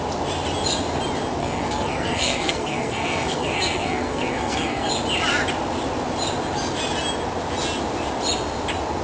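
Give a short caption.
Morning chorus of songbirds: many short falling chirps from several birds.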